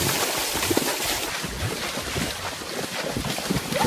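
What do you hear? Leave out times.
Horses wading through floodwater, their legs splashing and churning the water, with wind buffeting the microphone.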